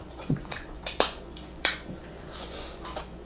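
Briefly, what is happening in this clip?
Chewing and biting fried chicken, with irregular sharp crunches and mouth clicks, and fingers picking at the meat.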